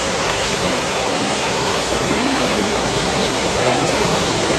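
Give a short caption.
Steady rush of turbulent water churning through a mass of floating plastic bottles and balls.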